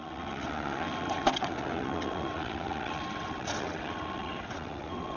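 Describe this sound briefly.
A vehicle's reversing alarm beeping, one steady tone repeating at a regular pace, over a constant background rush, with a few sharp knocks.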